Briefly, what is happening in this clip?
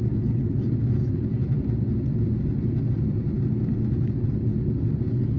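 Airbus A330-300 cabin noise during the descent: a low, steady rumble of the engines and the air rushing past the fuselage, with no change in pitch or level.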